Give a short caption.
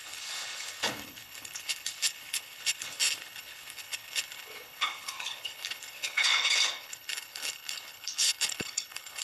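Eggs sizzling in a metal frying pan while a metal spoon stirs and scrapes them, breaking them up.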